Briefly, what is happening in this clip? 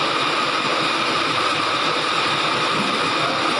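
Truck-mounted XCMG crane's engine running steadily at idle, with a steady whine over it.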